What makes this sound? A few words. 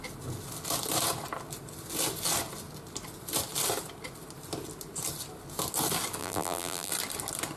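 knife chopping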